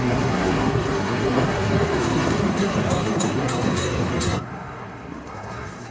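Loud road-traffic noise with a large city bus driving past close by, and brief high squeals near its end; it cuts off abruptly about four and a half seconds in to a much quieter background.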